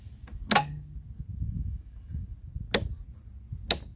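Rocker switches on a marine switch panel being flipped on, three sharp clicks spread over a few seconds, the first followed by a brief low hum.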